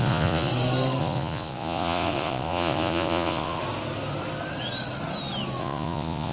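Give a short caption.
Rally cars driving down through a hairpin one after another, their engines revving up and dropping back as each takes the bend.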